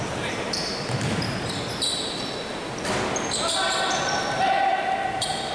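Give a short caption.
Basketball game sounds in a large hall: the ball bouncing repeatedly on the wooden court, many short high sneaker squeaks, and players' voices calling out, all echoing.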